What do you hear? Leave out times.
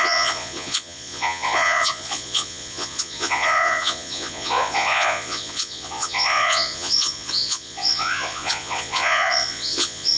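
Close-up eating sounds: small wet mouth clicks from chewing and slurping rice noodles. Behind them, birds call repeatedly.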